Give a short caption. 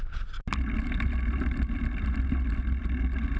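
Mountain bike's knobby tyre rolling over a gravel forest road, with a steady heavy wind rumble on the microphone.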